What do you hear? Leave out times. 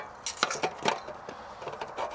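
Plastic fuel cap being fitted and screwed onto a WEN inverter generator's gas tank: a run of short rubbing, scraping clicks.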